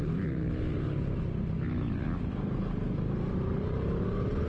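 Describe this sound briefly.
Honda CRF50's small four-stroke single-cylinder engine running under way.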